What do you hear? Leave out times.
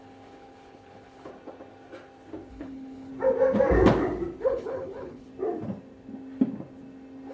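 Dogs barking.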